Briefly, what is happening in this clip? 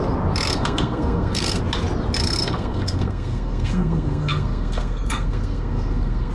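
Irregular metal clicks and clinks from a ratchet and cup-style oil filter wrench working at a motorcycle's oil filter, over a low steady hum.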